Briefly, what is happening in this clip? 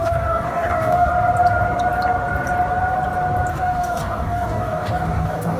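Several Federal Signal 2001 electromechanical tornado sirens wailing at once. Their steady tones overlap and slowly waver in pitch.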